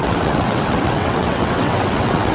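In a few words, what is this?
river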